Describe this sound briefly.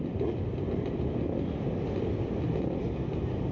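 Many off-road motorcycle engines idling together on a start line, with riders blipping their throttles so the engine pitch keeps rising and falling.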